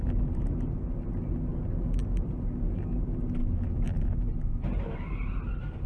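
Steady engine and road rumble of a moving car heard from inside the cabin, starting abruptly. About four and a half seconds in, a curving squeal of skidding tyres joins as an oncoming car swerves.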